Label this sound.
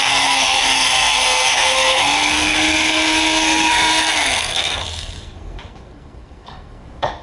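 rotary tool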